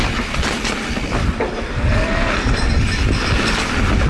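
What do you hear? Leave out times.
Wind buffeting the microphone of a camera on a mountain bike riding down a dirt trail, over the sound of tyres rolling on dirt and the bike clattering with frequent clicks and knocks over bumps and rocks.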